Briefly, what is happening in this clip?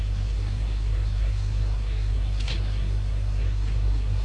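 Steady electrical mains hum with a faint hiss, picked up by the recording microphone, with a few faint clicks.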